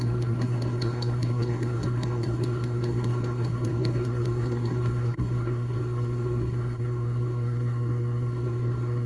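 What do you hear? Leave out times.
Metal lathe running steadily with a fast, even ticking as an end mill held in the tool post takes an interrupted facing cut across a bolt head plugged into a 6061-T6 aluminum hub.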